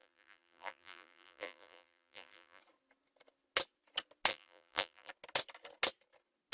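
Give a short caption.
Small hand work on wood: a run of sharp clicks and taps.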